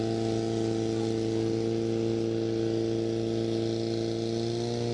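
Portable fire pump engine running steadily at high revs, pumping water through the charged hoses.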